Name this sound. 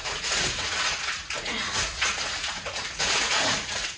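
plastic wrapping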